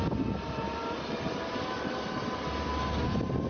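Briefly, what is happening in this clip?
Engine of a Wacker Neuson compact wheel loader running as it works along the snow with its front plow blade.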